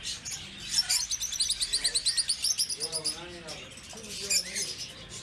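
Caged birds chirping: a fast, evenly paced run of high chirps from about one to three seconds in, then a brief lower call and more scattered high calls.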